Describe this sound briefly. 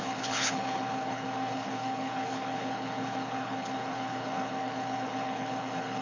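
Steady fan-like hum with several held tones.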